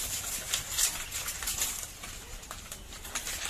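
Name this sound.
palm fronds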